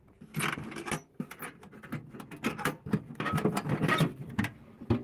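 Old metal toolbox being opened and rummaged through: latches and lid clank and loose tools clatter, in two clusters of sharp rattles, a brief one about half a second in and a longer one from about two and a half seconds in.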